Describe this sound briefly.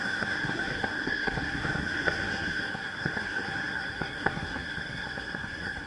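Dirt bike engine running under way, the rider working the throttle.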